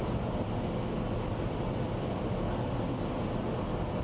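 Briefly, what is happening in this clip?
Steady road and engine noise heard inside a car's cabin at highway speed.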